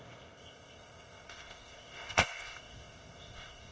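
A softball bat strikes a pitched softball once, a single sharp crack about two and a half seconds in, over a steady low background noise.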